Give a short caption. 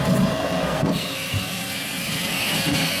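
Barber's ceiling-hung hair vacuum hose, the hair-cleaning machine, sucking cut hair off a customer's head. A couple of knocks come first.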